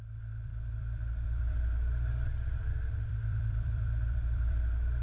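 1959 MGA roadster's 1600 cc four-cylinder engine running steadily while the car is driven, a deep rumble that fades in over the first second or so.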